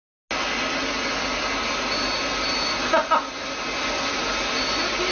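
Laser hair-removal machine's cooling blower running with a steady rush of air, broken by a brief dropout just after the start. A short separate sound comes about three seconds in, and faint short high beeps sound now and then.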